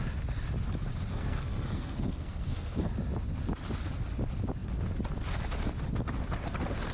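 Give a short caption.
Mountain bike descending a dirt trail at speed: heavy wind buffeting on the microphone over the rumble of knobby tyres on dirt and leaves, with frequent short knocks and rattles as the bike hits bumps.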